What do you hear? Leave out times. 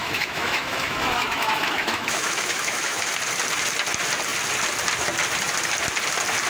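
Heavy rain pouring down and pattering on open ground.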